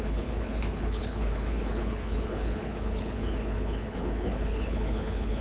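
Steady low rumble of an idling truck diesel engine, with a faint steady hum and a few light clicks.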